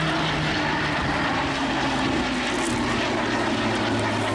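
A Spitfire and a Eurofighter Typhoon FGR4 flying past together in formation: a loud, steady mix of propeller-engine drone and jet noise. Its low pitch drops in steps as they go by.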